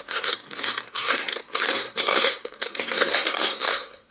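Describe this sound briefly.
Non-magnetic YuXin Treasure Chest 3x3 puzzle cube turned fast during a timed solve: a rapid, continuous clatter of plastic layers clicking into place.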